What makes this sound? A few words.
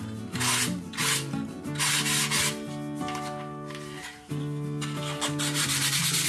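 sandpaper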